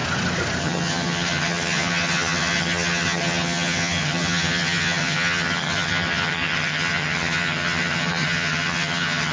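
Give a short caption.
CC 203 diesel-electric locomotive's engine working under load as it pulls a passenger train away, with the hiss and rumble of the carriages rolling past.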